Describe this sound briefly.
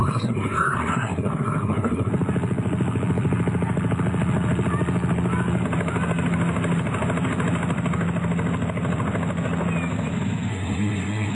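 Helicopter running steadily.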